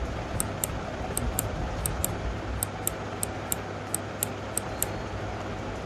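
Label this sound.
computer mouse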